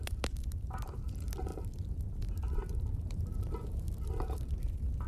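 Chestnuts roasting on a perforated metal pan over a fire: irregular sharp crackles and pops.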